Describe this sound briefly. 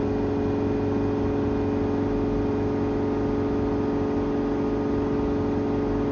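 Chrysler Crown M47S flathead straight-six marine engine running steadily in the boat's engine compartment.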